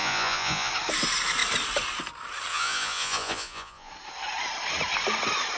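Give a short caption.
Radio-controlled rock crawler's motor and gears whining, the pitch rising and falling with the throttle, with scattered knocks and clatter as its tyres and chassis bump over loose cobbles.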